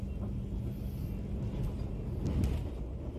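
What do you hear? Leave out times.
Passenger train running along the track at about 58 km/h, heard inside the coach: a steady low rumble of wheels on rail with a few faint clicks.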